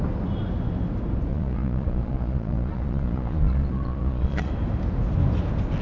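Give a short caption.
City street traffic.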